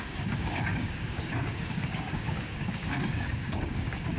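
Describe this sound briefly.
Narrow-gauge steam train passing close by.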